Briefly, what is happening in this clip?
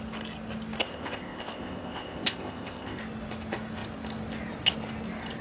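Close-miked eating sounds: samosa being bitten and chewed, with many short sharp clicks and crunches over a steady low hum.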